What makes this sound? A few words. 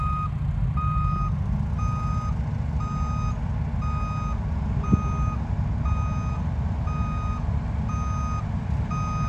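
reverse alarm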